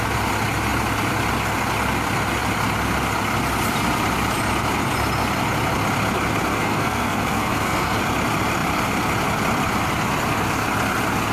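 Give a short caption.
Cummins 5.9-litre diesel engine of a Ford F800 bucket truck running steadily at a constant speed, driving the hydraulics while the aerial boom is operated.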